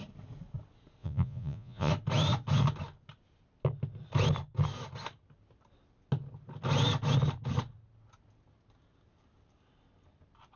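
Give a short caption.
Cordless drill-driver running in several short bursts, backing the screws out of a toilet flange.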